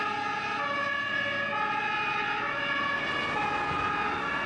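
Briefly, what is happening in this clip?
Street noise.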